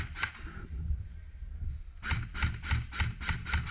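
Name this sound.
airsoft gun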